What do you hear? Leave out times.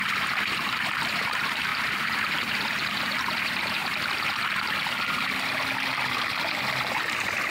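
Irrigation water flowing steadily through an earthen field channel, an even running, trickling sound.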